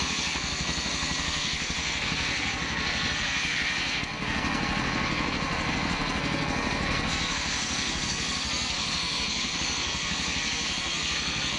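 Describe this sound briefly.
Large belt-driven table circular saw ripping a waru log lengthwise, driven by a single-cylinder diesel engine running steadily; the cutting noise shifts a few times as the log is pushed through the blade.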